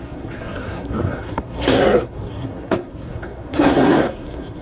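Person slurping hot and sour glass noodles (suan la fen) in chili broth: two long, loud slurps about two seconds apart, with a few small clicks between them.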